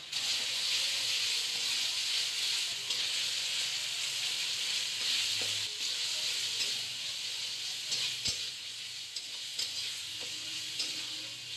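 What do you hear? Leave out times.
Spice and onion-ginger-garlic paste sizzling in hot oil in a kadai while a metal spatula stirs and scrapes it, the masala being fried down for a curry.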